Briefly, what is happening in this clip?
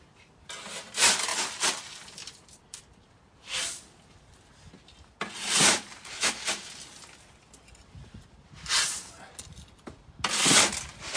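Small gravel stones being scooped and poured by gloved hands onto black landscape fabric, heard as a series of short, irregular bursts of rattling and rustling.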